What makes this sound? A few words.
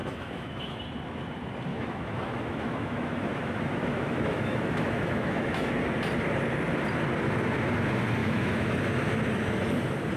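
train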